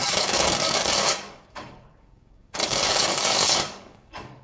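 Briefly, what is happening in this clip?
Electric arc welding in bursts.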